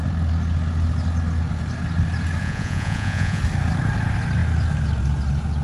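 Kubota DC 93 rice combine harvester working a paddy field: its diesel engine runs at a steady drone, with a higher whine from the machine that swells about halfway through.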